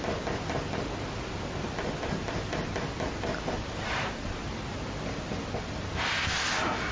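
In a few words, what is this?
pencil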